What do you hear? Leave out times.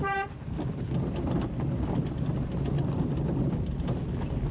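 A car driving, with steady engine and road rumble.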